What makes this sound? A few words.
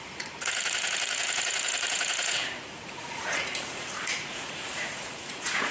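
camera zoom motor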